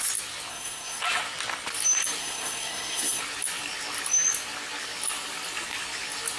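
Red amaranth stalks being cut on a bonti, the fixed upright kitchen blade: irregular crisp snaps as each stalk is pushed through it, the loudest about a second in. Two short high squeaks come in between.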